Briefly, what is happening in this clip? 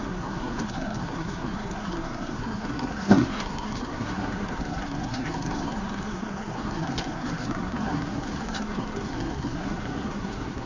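A small fishing boat's motor running steadily, with water washing against the hull. A few short knocks come through.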